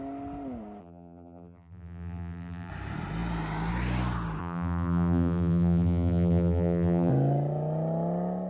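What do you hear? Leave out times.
Modified car engines accelerating hard one after another, each revving up with a rising pitch that steps down at gear shifts. There are three or four loud pulls.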